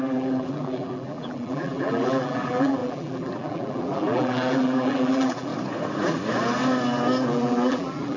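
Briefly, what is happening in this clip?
Racing jet skis' engines revving hard, the pitch rising and falling as the riders throttle round the course buoys.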